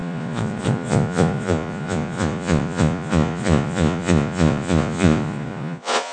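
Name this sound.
mallet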